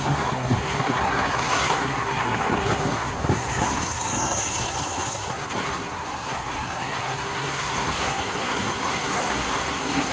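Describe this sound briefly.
Small Honda motorcycle's engine running at a steady cruising pace, a low even hum under a constant rushing noise of wind and tyres on the wet road.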